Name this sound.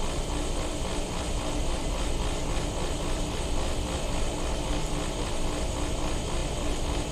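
ambient noise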